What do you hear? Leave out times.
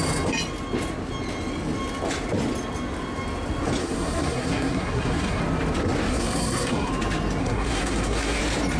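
Passenger cars of the Cuyahoga Valley Scenic Railroad train rolling past: a steady rumble of steel wheels on rail, with sharp clicks over the rail joints and short high squeals from the wheels.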